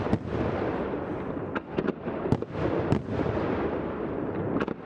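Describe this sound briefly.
An aerial fireworks display firing as a dense, continuous barrage: many shell bursts on top of each other, with a constant crackle.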